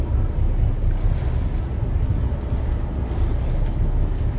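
Wind buffeting the microphone as a steady low rumble, over a sportfishing boat's engines running and water churning at the stern.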